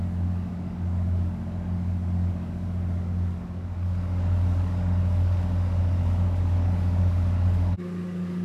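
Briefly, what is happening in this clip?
Ferry boat's engine droning steadily, heard from inside the cabin.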